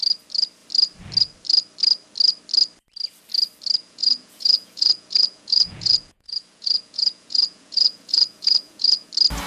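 An insect chirping in a steady rhythm, about three high chirps a second, with a couple of soft low thumps.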